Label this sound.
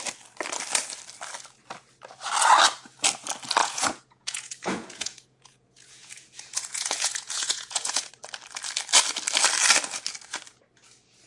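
card pack wrapper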